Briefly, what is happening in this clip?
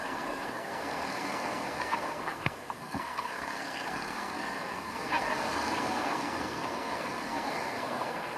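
Honda CRF300L Rally's single-cylinder four-stroke engine running as the bike is ridden, growing gradually louder.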